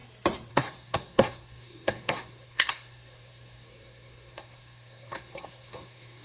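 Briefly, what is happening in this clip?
A metal spoon scraping and clinking against a metal pot while stirring chopped garlic and ginger frying in oil, over a steady sizzle.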